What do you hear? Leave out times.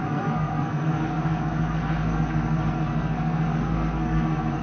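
Stopped police patrol car's engine idling: a steady hum with a low rumble beneath it.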